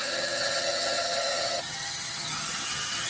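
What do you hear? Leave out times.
Cordless drill with a small bit boring a hole through ABS plastic pipe.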